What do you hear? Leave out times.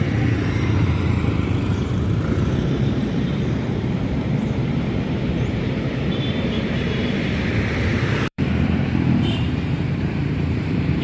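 Steady street traffic noise: a continuous low rumble of vehicle engines and tyres on the road.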